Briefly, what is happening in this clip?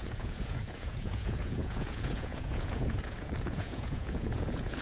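Wind buffeting a chest-mounted GoPro's microphone over the steady rumble of full-suspension mountain bike tyres on a loose dirt trail at speed, with frequent small knocks and rattles from the bike.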